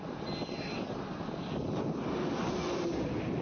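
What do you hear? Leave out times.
Steady engine, tyre and wind noise of a small goods pickup driving at speed on a highway, heard from inside the cab with the side window open.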